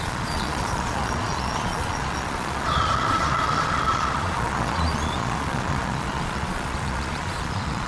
Chemin du Bout den Bas, La Baleine, QC, Canada - Isle-aux-Courdes, Forest, Amb
Ambiance, stereo, Semi-Forest
Capitale-Nationale, Québec, Canada, 1 July 2021